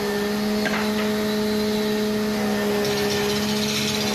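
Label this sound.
wood lathe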